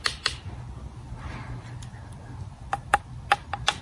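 Sharp wooden taps: a cattail hand-drill spindle knocking on a cottonwood fireboard by the notch to free the friction-fire coal. Three quick taps come first, then about six more from about three seconds in.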